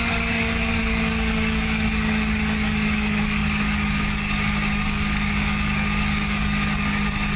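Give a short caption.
Kawasaki Ninja motorcycle engine running at road speed, its pitch drifting gently up and down with the throttle, under a steady rush of wind on the camera's microphone.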